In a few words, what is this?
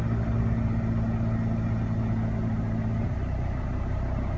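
car engine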